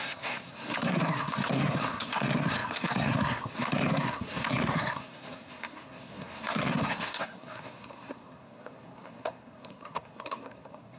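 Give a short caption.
Two-stroke chainsaw being pull-started.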